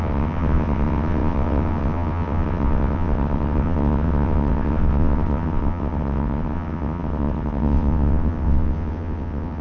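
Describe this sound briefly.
Inside the cabin of a 1973 Mercedes-Benz 450SEL while it is driven at a steady pace: its 4.5-litre fuel-injected V8 runs steadily under continuous tyre and road noise.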